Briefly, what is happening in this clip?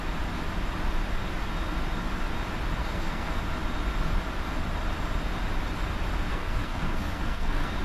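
Running sound inside a JR Central 373 series electric motor car (KuMoHa 373-8) at speed: a steady rumble of wheels on rails and running gear, with no marked change in pitch or level.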